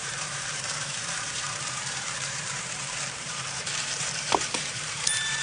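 An engine running steadily in the background, a low hum under a hiss. About two-thirds of the way in there is a short metallic clink with a brief ring, and a second lighter click just after.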